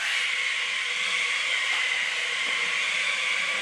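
Maisto Tech RC McLaren P1 toy car's small electric motor and gears whirring steadily as it drives across a hardwood floor, starting just after the beginning.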